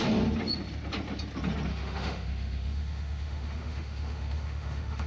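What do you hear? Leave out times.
Diesel engine of heavy construction machinery running.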